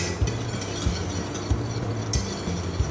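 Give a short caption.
Wire whisk stirring raspberries in a stainless steel saucepan, the wires scraping and clinking against the pan.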